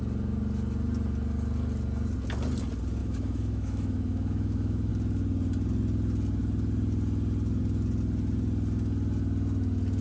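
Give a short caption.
Side-by-side utility vehicle's engine running steadily as it drives, a loud, even low drone.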